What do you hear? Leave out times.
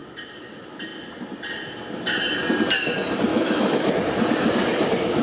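GO Transit commuter train passing through at speed.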